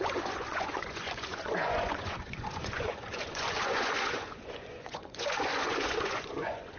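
A wet beaver hide being sloshed through soapy water in a plastic tub and lifted out, with water splashing and pouring off it back into the tub. The sound comes in repeated swells about every two seconds. This is the washing stage of tanning, getting the suds out of the fur.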